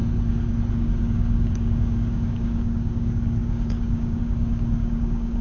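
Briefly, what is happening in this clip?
Steady low hum with one constant tone throughout. Over it, a few faint ticks from a lock pick working the wafers of a brass wafer-lock mortise cylinder held under tension.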